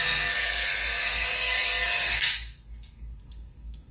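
Electric toothbrush running with a steady buzz, then switched off under two and a half seconds in.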